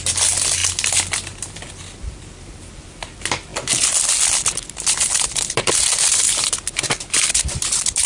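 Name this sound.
plastic wrapper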